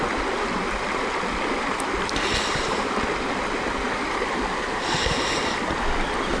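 Shallow creek running steadily over a rocky bed, with a couple of brief higher-pitched sounds about two and a half and five and a half seconds in.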